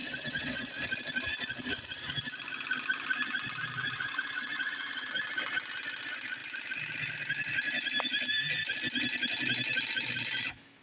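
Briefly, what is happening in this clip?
Commodore DPS 1101 daisy wheel printer running its self-test, its print hammer striking the daisy wheel in a rapid, continuous clatter as it prints lines of the character set.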